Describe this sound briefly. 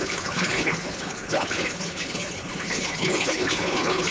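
Steady hiss of a gas stove burner on low flame heating a pan of dry sugar as it begins to melt.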